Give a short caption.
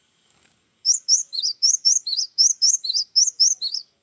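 Cinereous tit (gelatik batu) singing.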